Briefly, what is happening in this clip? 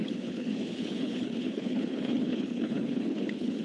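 Steady rumble and hiss of an intermodal freight train's cars rolling past, picked up by an outdoor railcam microphone, with a few faint clicks.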